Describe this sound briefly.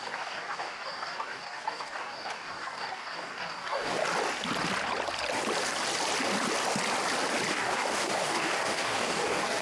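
Hippopotamuses moving through river water.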